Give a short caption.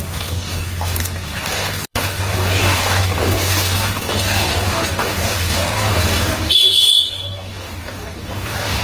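Traffic on a waterlogged street: vehicle engines running with a steady low hum, over voices of people around. The sound is made of several short clips that cut off abruptly.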